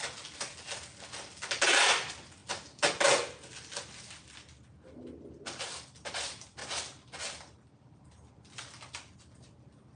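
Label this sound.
clothes rustling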